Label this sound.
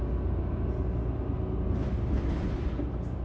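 bus engine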